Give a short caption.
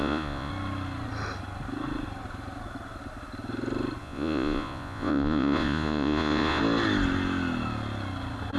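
Dirt bike engine running at low speed along a trail.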